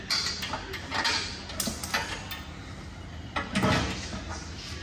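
Scattered light clicks and knocks of a Ford Bronco's skid plate and its fasteners being handled and fitted back under the front end, the loudest knock a little under four seconds in.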